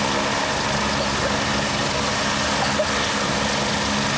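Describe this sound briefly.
Rescue helicopter running on the ground at idle: a steady turbine whine and rumble with the rotor turning, unchanging throughout.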